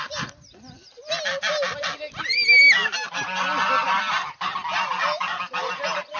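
Domestic white geese honking repeatedly in quick succession, with one loud, high-pitched cry about two and a half seconds in.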